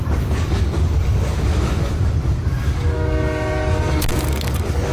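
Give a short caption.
Train passing with a steady low rumble while its horn sounds two long chord blasts.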